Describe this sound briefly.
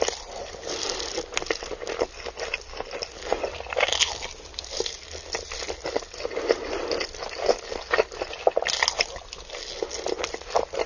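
Close-miked eating sounds: noodles drawn into the mouth and chewed wetly, and crispy fried chicken nuggets bitten with sharp crunches, in a dense run of clicks and crunches.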